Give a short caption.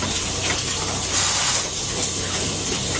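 Automated motor assembly and test machinery running: a steady hum with scattered mechanical clicks and clatter.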